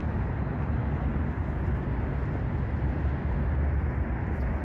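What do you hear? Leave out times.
Steady outdoor city ambience: a low, even rumble of distant traffic, with a few faint ticks.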